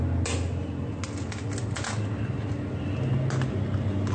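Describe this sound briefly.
An egg cracked against a glass mixing bowl.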